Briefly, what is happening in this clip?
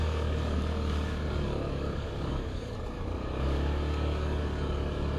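ATV (quad) engine running and revving up and down as the quad is ridden along a rough dirt trail.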